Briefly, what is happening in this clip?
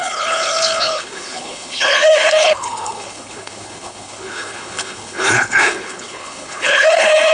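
Roosters crowing several times.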